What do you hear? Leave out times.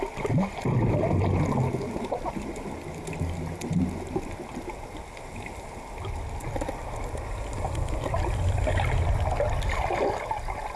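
Muffled water movement heard from underwater through a camera housing.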